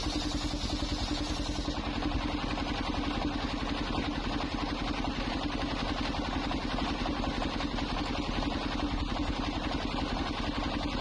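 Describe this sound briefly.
Portable circular sawmill with its belt-driven engine running steadily.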